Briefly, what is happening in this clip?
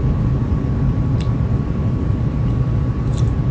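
Steady low room hum with a faint constant tone, broken by scattered small clicks and clinks of wooden chopsticks against dishes and glassware while someone eats.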